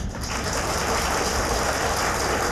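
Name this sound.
audience applause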